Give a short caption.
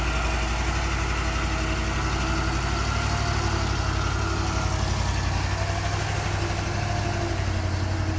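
Diesel engine of a loaded Nissan Diesel (UD) dump truck running steadily under load on a climb.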